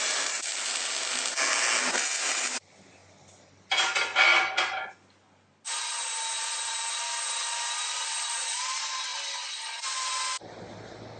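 Steel scraping on a steel table top for about three seconds, then again in a short burst. From about halfway, a bolt chucked in a cordless drill is ground against an angle grinder's wheel: a steady grinding run of about five seconds that cuts off suddenly.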